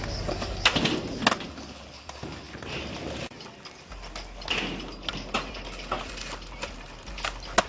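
Skateboards rolling on concrete with a low rumble, and sharp clacks of boards popping and landing: the loudest about a second in, again half a second later, and near the end.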